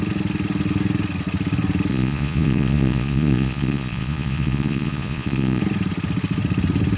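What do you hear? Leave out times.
Small motorcycle engine running under load as the bike is ridden slowly through deep mud and standing water, its note rising and falling with the throttle.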